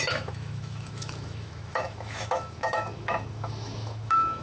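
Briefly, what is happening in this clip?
New steel exhaust parts, a muffler and its pipes, being handled and fitted under a van.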